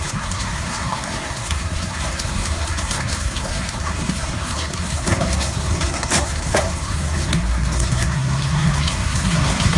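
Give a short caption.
Water running out of the open drain and anode-rod port of an RV's 6-gallon hot water tank as the tank drains for winterizing, a steady trickling flow with a couple of light knocks.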